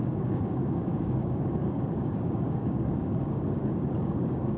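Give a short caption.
Steady low-pitched cabin noise inside a Boeing 767-400 in flight: engine and airflow noise with no change.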